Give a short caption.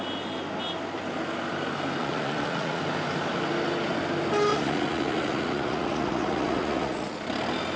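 Wheel loader's diesel engine running steadily as the machine drives and pushes a pile of brick chips.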